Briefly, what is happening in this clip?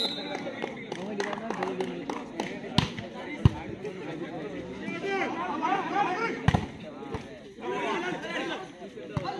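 Crowd voices and shouting at an outdoor volleyball match, with a few sharp smacks of the volleyball being hit during a rally.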